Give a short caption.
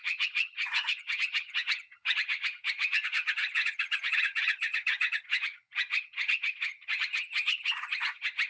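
Yellow-vented bulbuls (trucukan) calling in a rapid, unbroken stream of chattering notes, densely packed and overlapping.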